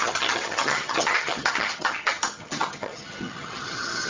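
A small audience clapping, the dense irregular claps dying away about three seconds in and giving way to a steady hiss.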